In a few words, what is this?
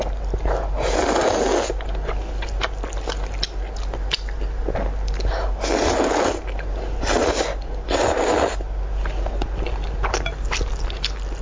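noodle slurping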